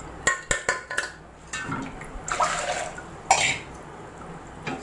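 Metal utensils clinking against steel pots and a pressure cooker as cooked sago pearls are scooped out and strained, with a short wet splash of water in the middle. There are several quick clinks at the start and another clink about three and a half seconds in.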